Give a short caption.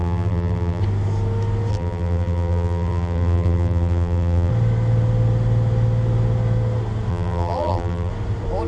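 New Flyer C40LF transit bus's natural-gas engine heard from inside the cabin.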